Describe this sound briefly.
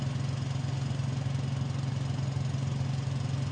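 Diesel engine of a Caterpillar high-reach demolition excavator running at a steady speed, a constant low hum.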